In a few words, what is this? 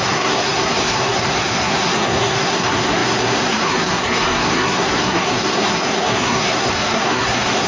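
lathe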